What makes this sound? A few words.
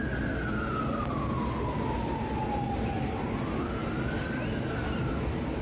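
siren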